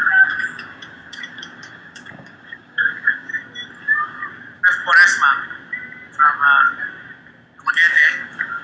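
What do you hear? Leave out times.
A muffled, thin, narrow-band broadcast commentator's voice comes in broken stretches, with the words unclear. It stops and starts abruptly several times.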